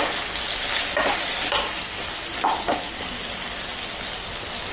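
Brinjal and potato pieces sizzling in oil in a kadhai as a wooden spatula stirs them, with a few short scrapes and knocks of the spatula against the pan in the first three seconds; after that only the steady sizzle.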